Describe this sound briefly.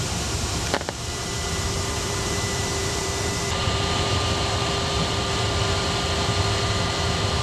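Cockpit noise of an HU-25C Falcon jet.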